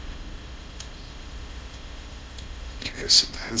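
Computer mouse clicks: four sharp single clicks, roughly a second apart, as menus and fields are clicked in the software.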